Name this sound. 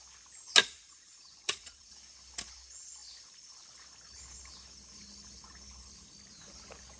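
knocks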